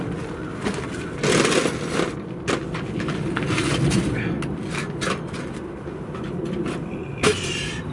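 Fabric rustling as a cloth item is handled and folded, in irregular bursts, the loudest about one and a half seconds in and another near the end, with a few light clicks and knocks.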